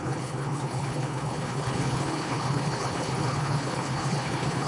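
Atlas metal lathe running steadily, its drive humming while a cutting tool feeds into the spinning metal part to cut a thread relief groove, with a light cutting and rubbing noise over the hum.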